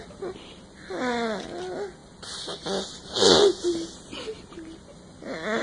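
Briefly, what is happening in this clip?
A toddler blowing into her palm to make fart noises: a string of short buzzing blurts, one after another with brief pauses between.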